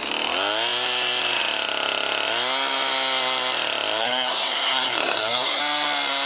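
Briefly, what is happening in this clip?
Stihl gasoline chainsaw cutting into a wood bowl blank, its engine pitch dipping and recovering again and again as the chain bites into the wood.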